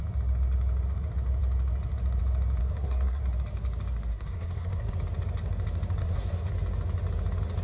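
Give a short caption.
Diesel locomotives of an approaching Eastern Idaho Railroad train.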